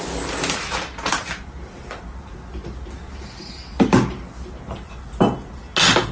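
A few separate knocks and thuds, three louder ones in the second half, over a faint low hum.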